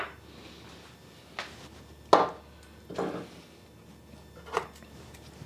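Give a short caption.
Metal parts and hand tools being picked up and handled: a series of separate sharp clanks and clicks, about eight in all, over a faint steady low hum.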